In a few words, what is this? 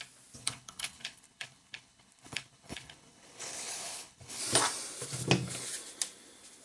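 engraving tool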